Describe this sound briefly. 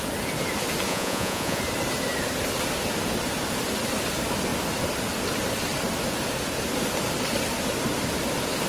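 Swollen mountain river rushing over rocks: a loud, steady wash of whitewater noise.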